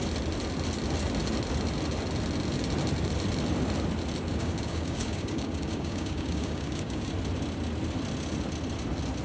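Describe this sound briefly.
Class 47 diesel locomotive's Sulzer 12-cylinder engine running steadily under power, heard from inside the driving cab, along with the wheels running over the rails.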